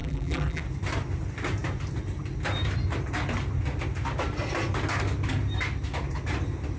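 Metal spatula scraping and clinking against a wok on a gas stove, in irregular strokes a few times a second, over a steady low rumble.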